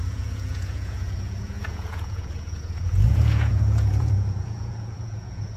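Jeep Grand Cherokee WJ's 4.0-litre straight-six engine pulling away, with a louder surge of acceleration about three seconds in, then fading as the Jeep drives off.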